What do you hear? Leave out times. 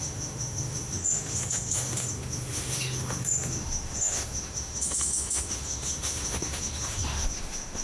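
An insect trilling steadily, a high, rapidly pulsing buzz.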